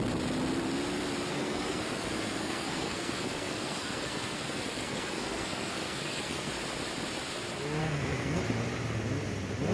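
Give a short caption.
Ariel Atom V8's V8 engine running hard under acceleration, heard from the cockpit, its steady pitch buried in a loud rush of wind and road noise.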